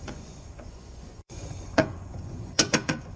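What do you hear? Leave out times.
Socket wrench and metal tools clicking and clinking on a car door's inner steel panel: a few faint scattered clicks.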